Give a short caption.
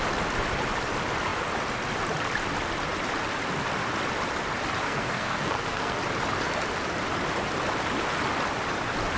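River water flowing: a steady, even rushing.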